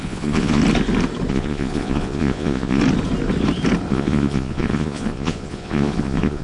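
Wind noise buffeting the microphone during a bicycle ride, with scattered light clicks and rattles from the bike.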